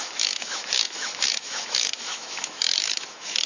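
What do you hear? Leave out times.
Ratchet wrench clicking rapidly as it is swung back and forth, backing out a flywheel bolt on a Toyota VVT-i engine.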